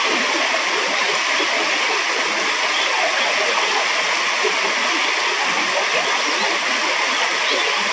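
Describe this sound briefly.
Steady rush of flowing stream water.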